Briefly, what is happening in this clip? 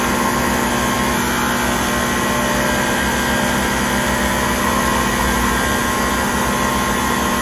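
Nespresso VertuoPlus capsule coffee machine brewing, a steady mechanical hum as coffee streams into a glass of ice.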